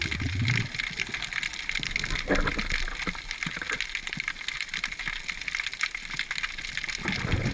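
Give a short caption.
Muffled underwater sound picked up by a camera held below the surface: water sloshing and gurgling around a swimming snorkeler, with a few low thumps and a fine, steady crackle.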